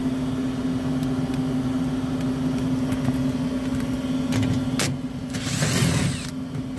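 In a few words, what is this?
cordless driver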